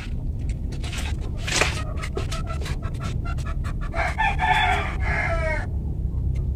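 A rooster crows once, about four seconds in, for nearly two seconds. Scattered small clicks and knocks run through the rest.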